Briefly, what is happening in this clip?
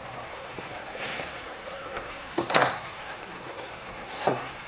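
Broth simmering in a wok, a steady bubbling hiss, with a few short knocks of a wooden spatula against the wok.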